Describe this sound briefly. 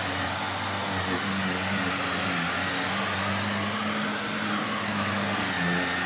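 Upright vacuum cleaner running steadily as it is pushed back and forth over carpet scattered with small debris.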